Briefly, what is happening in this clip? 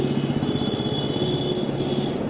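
TVS motorcycle ridden through city traffic: a steady rumble of its engine, wind and tyres.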